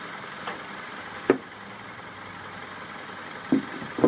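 2002 Honda CR-V's i-VTEC four-cylinder engine idling steadily, with a light click and then a sharp clunk about one and a half seconds in as the bonnet is released and lifted.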